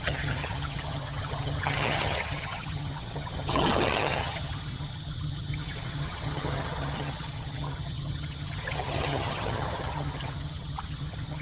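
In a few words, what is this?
waves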